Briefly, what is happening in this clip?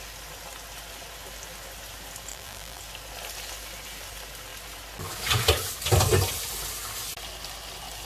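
Sweet potato slices frying in a pan of oil.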